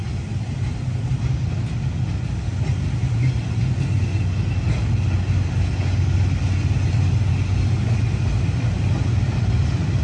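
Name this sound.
diesel locomotive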